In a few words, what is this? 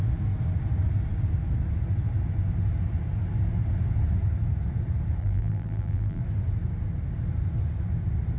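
train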